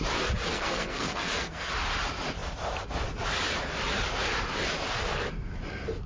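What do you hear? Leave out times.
Hands rubbing and smoothing four-way stretch carpet over a ply panel.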